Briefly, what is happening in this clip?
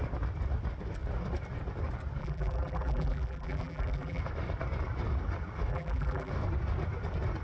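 Electric scooter riding over asphalt: a steady low rumble from its small wheels, with many small knocks and rattles as it runs over the road surface.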